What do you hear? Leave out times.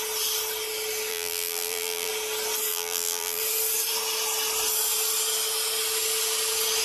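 Vacuum running steadily with its narrow hose nozzle inside an engine intake port, sucking out loosened carbon while the carboned-up intake valves are cleaned.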